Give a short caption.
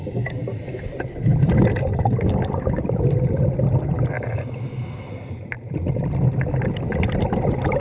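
Scuba diver's regulator breathing underwater.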